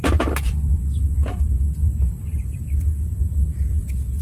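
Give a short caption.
A small knife scraping and cutting the skin of a young green mango, a few short scrapes and clicks.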